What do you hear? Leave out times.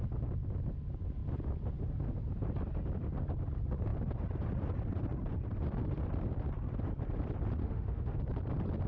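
Strong wind buffeting the microphone while moving fast over water: a loud, steady, low rushing noise with no let-up.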